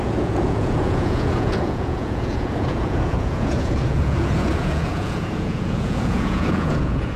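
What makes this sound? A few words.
train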